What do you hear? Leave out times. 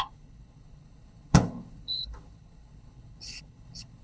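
Close-miked handling sounds: quick runs of crunching and crinkling as paper sheets are handled by gloved fingers.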